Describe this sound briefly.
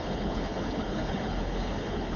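Strong blizzard wind blowing steadily, with wind buffeting the microphone into a deep rumble.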